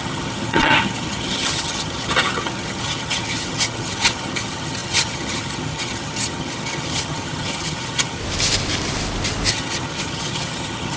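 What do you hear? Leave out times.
Small metal airsoft pistol parts being handled, wiped and set down on a wooden table: scattered clicks and light knocks.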